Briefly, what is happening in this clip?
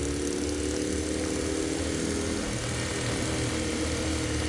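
Motorcycle engine running at road speed, heard from the rider's own seat with a steady low rumble.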